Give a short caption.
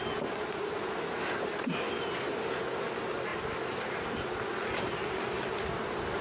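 Honey bees humming steadily over an open hive, with a few sharp clicks and knocks from the wooden hive frames being handled.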